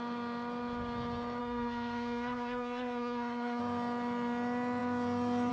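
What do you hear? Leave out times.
Ski-Doo 600 RS race snowmobile's two-stroke engine running at high speed as the sled skips across open water, a steady high engine note.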